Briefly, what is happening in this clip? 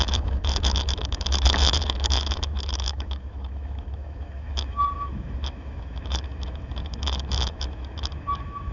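Bicycle riding over cobblestones, with wind rumble on the microphone and many sharp rattling clicks of the bike and camera mount over the stones.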